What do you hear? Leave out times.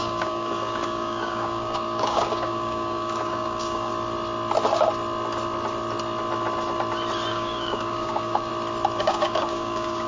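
Steady electric motor hum, made of several constant tones.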